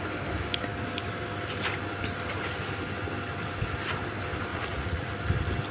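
A cast net being hauled up out of a muddy pond by hand, with faint water sounds, over a steady low rumble. A few sharp faint ticks are heard, and some soft thumps come near the end.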